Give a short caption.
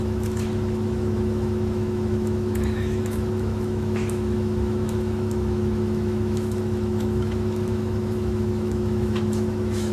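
Steady appliance hum, two steady tones over a low drone, unchanging throughout, with scattered faint clicks and smacks of someone eating rice by hand.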